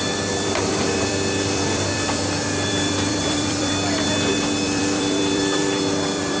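Kolbus DA 240 hardcover case maker running in production: a steady machine hum with a few held tones, broken by a couple of sharp clicks.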